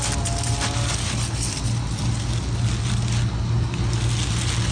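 A motor running nearby with a steady low hum.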